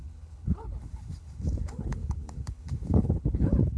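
Wind buffeting the microphone as a steady low rumble, with two short calls that rise and fall in pitch, one about a second in and one near the end, and a few light clicks between them.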